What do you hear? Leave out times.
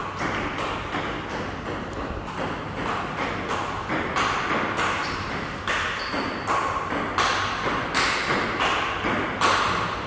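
Table tennis rally.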